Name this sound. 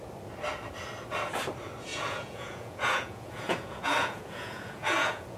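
breathing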